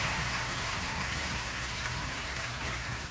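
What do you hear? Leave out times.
Studio audience applauding, the sound slowly dying away.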